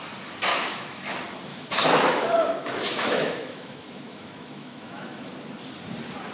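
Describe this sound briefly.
Multi-head pneumatic spot welding machine for shelf clips cycling.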